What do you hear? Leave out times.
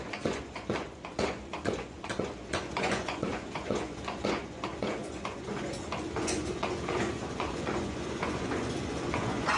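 Belt-driven mechanical power hammer pounding a red-hot steel bar on its anvil: a rapid, steady series of evenly spaced blows.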